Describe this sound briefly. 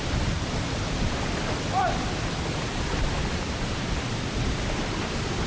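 Steady rushing of a jungle waterfall and its stream, close to the microphone.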